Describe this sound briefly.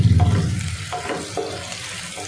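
Sliced onions and crushed garlic sizzling in oil in a nonstick wok, stirred with a spatula that scrapes and taps the pan several times.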